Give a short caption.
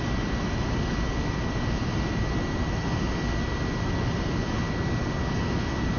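Steady rush of river water pouring over a dam spillway: a dense, even noise, heaviest in the low range.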